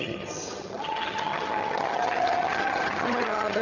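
Audience clapping, growing denser about a second in, with a long held cheering call over it.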